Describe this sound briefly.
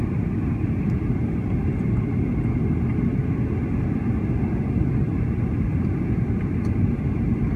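Jet airliner cabin noise heard at a window seat on the descent into the airport: a steady low rumble of engines and rushing air.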